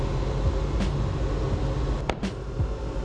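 Steady low rumble of background noise, with sharp knocks of a wood chisel working a dovetail joint about a second in and twice more around two and a half seconds.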